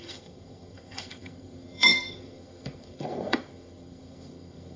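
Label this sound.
spoon on glass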